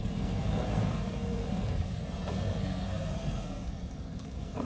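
Maruti Suzuki Celerio's small three-cylinder engine running under load as the hatchback climbs a steep dirt track, a steady low rumble.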